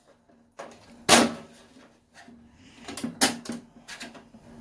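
Screwdriver prying and scraping at a stuck plastic power-cord pinch clip (strain relief) in a bread machine's sheet-metal bottom cover, giving sharp clicks and clunks: a loud one about one and a half seconds in, another about three and a half seconds in, with smaller ticks around it.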